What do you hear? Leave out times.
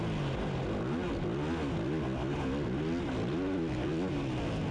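Racing ATV's engine heard on board, revving up and down again and again as the quad accelerates, shifts and backs off around the motocross track.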